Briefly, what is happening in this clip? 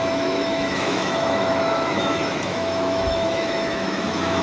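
Upright vacuum cleaner running steadily while being pushed back and forth over carpet, its motor giving a constant whine.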